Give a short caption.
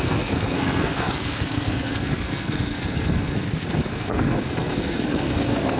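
Motorcycle engine running steadily while riding, with wind noise on the microphone.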